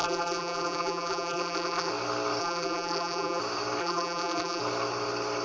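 GE 15 kg top-load washing machine running with its lid off: a steady motor and drain-pump hum with water noise, even and without knocking.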